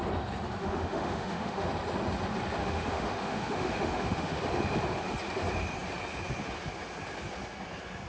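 Tobu 100 series Spacia electric limited-express train passing at speed: a steady rush of wheel and running noise with some rail clatter, swelling a fraction of half a second in and easing off near the end as it draws away. Wind buffets the microphone throughout.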